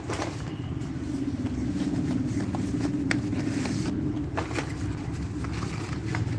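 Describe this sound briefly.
Clear plastic bag crinkling and loose slate pencils clicking against each other as hands sort through them, with a few sharper clicks here and there. A steady low hum runs underneath.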